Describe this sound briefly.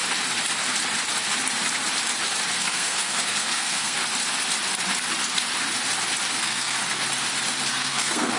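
Heavy rain falling steadily and hitting hard surfaces such as a car roof and road in an even, loud patter.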